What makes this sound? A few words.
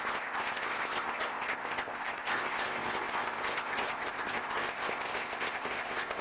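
crowd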